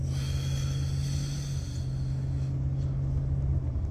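Steady low rumble of a car heard from inside the cabin, with one even low hum held throughout.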